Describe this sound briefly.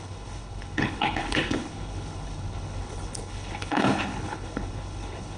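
Handling noises from a robot vacuum's plastic roller brush and plastic cleaning tool against a clear plastic tray.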